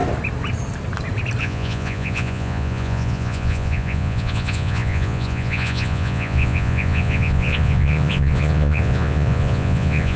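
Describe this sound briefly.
Ducks calling: many short calls scattered throughout, some overlapping, over a steady low rumble.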